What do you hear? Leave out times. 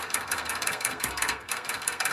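A Netherland dwarf rabbit drinking from the nozzle of a hanging water bottle.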